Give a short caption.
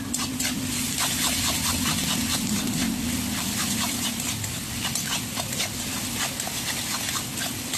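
Chopped vegetables sizzling in hot oil in a metal kadai, with a spatula scraping and clicking against the pan as they are stirred.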